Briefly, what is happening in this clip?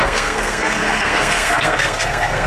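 JCB 3CX backhoe loader's diesel engine running steadily while the backhoe arm works, with repeated sharp knocks and clanks from the bucket and arm against stones and soil.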